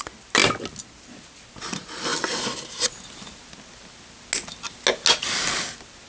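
Small metal hand tools (hemostat clamps, tweezers, scissors) clicking and clinking as they are handled and set down on a wooden workbench. There are a handful of sharp clicks, with soft handling rustle between them.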